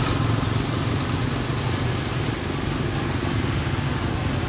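An engine running steadily out of sight, a low even hum with no change in pitch.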